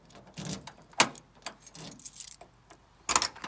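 Keys jangling as a key is worked in a Chevrolet C10 pickup's door lock, with a sharp latch click about a second in. The door then opens with a louder clatter about three seconds in.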